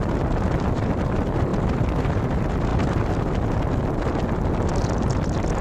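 Air cooler running, its fan blowing a strong stream of air across the microphone: steady, loud wind noise.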